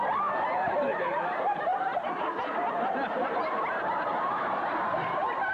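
Many voices laughing and squealing at once, high-pitched and overlapping.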